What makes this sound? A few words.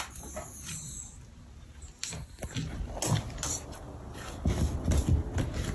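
clicks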